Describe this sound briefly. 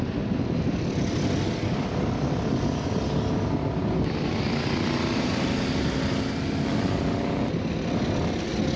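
Honda Transalp 700's V-twin engine, fitted with a decat header, running at road speed, heard from on board with wind rush; the revs climb several times as the bike accelerates.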